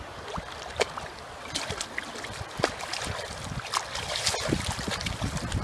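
A hooked steelhead thrashing at the river surface, with irregular slaps and splashes that get busier and louder through the second half.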